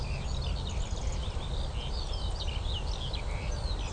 Tempelhofer Feld, Berlin, Deutschland - spring morning ambience
place revisited, warm spring morning, few people, many birds
(Sony PCM D50, DPA4060)